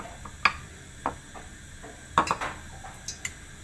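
Irregular light clicks and taps of hands working chicken leg pieces in a bowl of dry flour mixture, coating them over a first layer of batter.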